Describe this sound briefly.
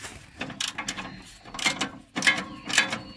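Ratchet wrench on a socket extension clicking rapidly as the radiator's securing bolts are wound out.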